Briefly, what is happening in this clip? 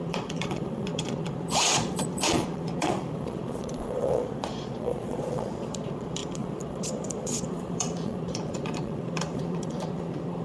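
Scattered light metal clicks and clanks of hand tools on a motorcycle's chrome footboard bracket as it is adjusted.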